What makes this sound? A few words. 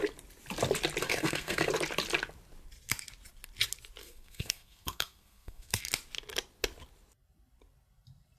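liquid pouring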